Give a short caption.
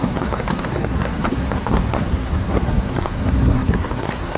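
Heavy rain falling, with many close drops striking a surface near the microphone, over a low continuous rumble of thunder.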